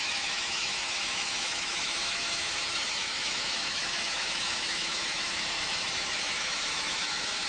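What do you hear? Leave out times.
Large vertical band sawmill ripping a teak log, a steady high-pitched hiss of the blade cutting through the wood.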